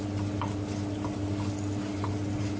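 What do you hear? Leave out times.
Minced chicken sizzling in oil in a nonstick frying pan, with a wooden spatula scraping and tapping against the pan as it is stirred.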